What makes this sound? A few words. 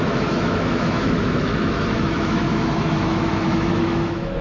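tractor engine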